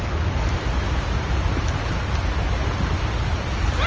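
Steady rain falling, an even hiss throughout. Near the end a brief high-pitched voice cries out.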